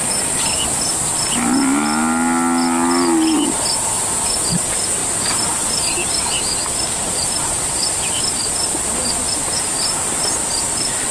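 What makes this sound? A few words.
buffalo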